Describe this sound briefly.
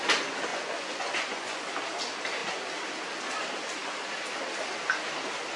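Steady rain falling, an even hiss with a few sharp taps now and then.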